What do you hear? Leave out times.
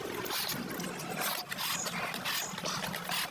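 Close-up eating sounds: wet chewing and lip-smacking, with many short clicks, as a hand squishes and mixes curry-soaked rice in a steel plate. A faint low hum runs underneath.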